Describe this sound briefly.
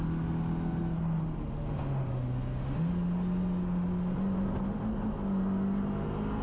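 BMW 318ti Cup race car's four-cylinder engine running hard at high revs.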